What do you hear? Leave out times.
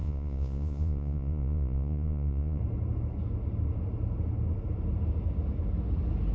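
Low, steady rumble of a car's engine and tyres heard from inside the cabin while driving.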